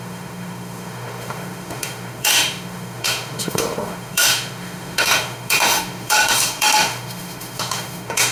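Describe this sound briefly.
Metal spoon knocking and scraping against the side of a stainless steel pot while a thick mixture of chopped chicken gizzards and hearts is stirred.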